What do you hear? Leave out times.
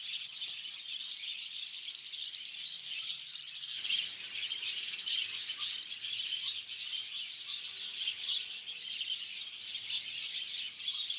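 Many caged budgerigars chirping and chattering together: a dense, continuous, high-pitched chorus.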